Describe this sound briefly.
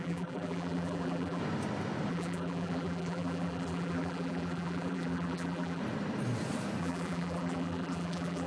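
Steady road and engine noise heard inside a moving vehicle's cabin, with scattered faint clicks over it.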